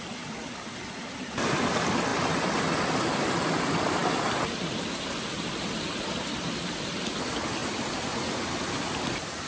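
Shallow forest stream running over rocks: a steady rush of water with no distinct tones. Its level jumps up abruptly about a second in, then steps down twice later.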